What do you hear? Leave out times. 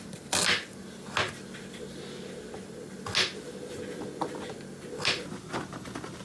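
Kitchen knife slicing button mushrooms on a wooden cutting board.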